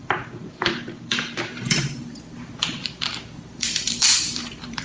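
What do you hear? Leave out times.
A metal seafood fork clicking and scraping against Dungeness crab shell as the meat is picked out, with irregular sharp cracks and crunches of shell.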